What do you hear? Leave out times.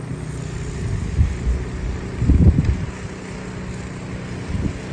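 Snow blower's small engine running steadily, with gusts of wind rumbling on the microphone.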